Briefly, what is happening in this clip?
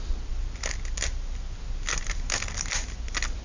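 Plastic 3x3 speed cube being turned by hand.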